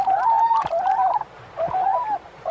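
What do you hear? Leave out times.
A flock of tundra swans calling: many overlapping high, mellow hooting notes.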